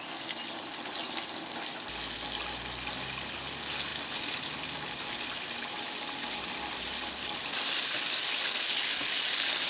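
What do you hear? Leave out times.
Batter-coated chicken pieces deep-frying in hot oil in an aluminium kadai: a steady sizzle with fine crackling, stirred with a slotted spoon.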